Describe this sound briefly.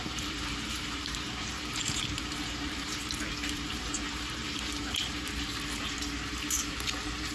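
Scattered light clicks and taps from hands working over a raw whole fish on a plate, about a dozen in all.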